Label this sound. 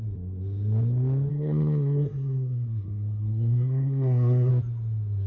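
car exhaust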